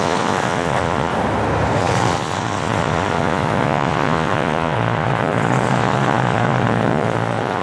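Road traffic: cars, pickups and minivans driving past at close range, a steady noise of tyres and engines with a low hum under it.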